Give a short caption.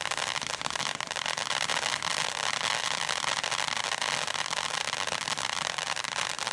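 Ground-level crackling fireworks effect popping densely: a rapid, continuous stream of small crackles.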